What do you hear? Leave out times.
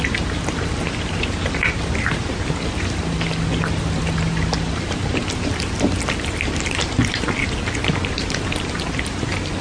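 Cats eating flaked wet cat food in gravy from small plates: scattered soft, wet clicks and smacks of chewing and licking, with a few sharper clicks.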